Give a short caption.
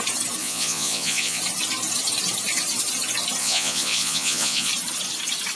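Breaded chicken breast deep-frying in hot oil in a metal pan.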